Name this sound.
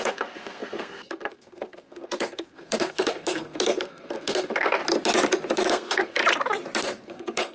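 power chisel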